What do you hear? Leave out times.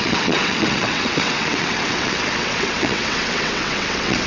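Motor barge passing close by, its engine running and water churning along the hull, with irregular wind gusts buffeting the microphone.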